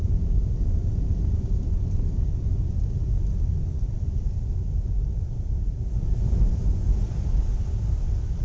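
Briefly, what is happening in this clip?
Heavy, steady low rumble inside the cabin of a Boeing 757-200 rolling out on the runway after touchdown.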